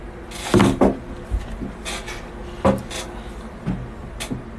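A series of knocks and clunks, the loudest a close pair about half a second in, then several lighter ones over the next few seconds.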